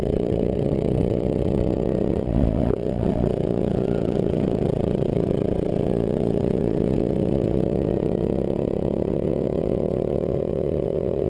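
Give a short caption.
Rental go-kart engine running under throttle, heard from on board. Its pitch drifts gently up and down with speed.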